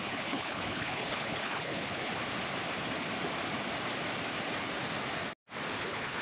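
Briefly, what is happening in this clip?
Small waterfall cascading over boulders.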